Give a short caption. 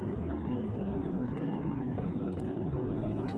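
Jet airliner engines at takeoff thrust, heard from inside the cabin over the wing. A steady, loud rush of engine and air noise runs through the takeoff roll, liftoff and first climb.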